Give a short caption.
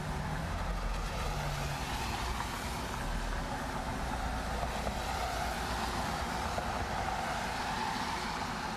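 Traffic on a wet road: cars pass with tyres hissing on the wet asphalt over a steady low rumble.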